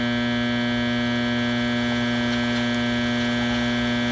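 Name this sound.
generator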